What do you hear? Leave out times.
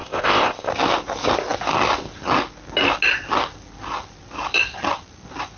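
Close-miked chewing of crunchy fried food, mouth closed.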